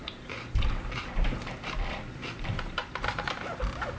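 A person chewing a mouthful of coleslaw close to the microphone, with many short, irregular wet mouth clicks.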